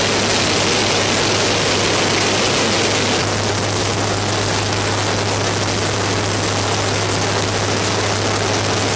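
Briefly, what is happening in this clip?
V-22 Osprey tiltrotor's turboshaft engines and proprotors running: a steady, loud drone with a strong low hum.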